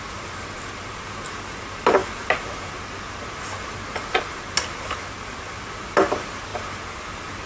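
Scattered light clicks and taps of makeup items being picked up and set down, about six in all with the sharpest one near the end, over faint room hiss.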